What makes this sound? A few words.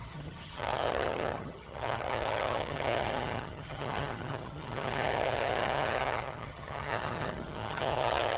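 skis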